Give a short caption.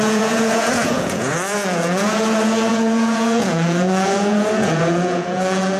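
Rally car engines at full throttle, revving up and dropping back through quick gear changes as the cars drive past.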